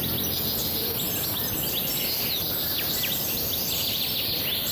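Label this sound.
bird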